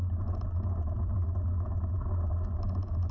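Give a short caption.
Steady rumble of a mountain bike rolling over a gravel road, mixed with wind on the camera microphone, with a few small clicks and rattles from the gravel and the bike.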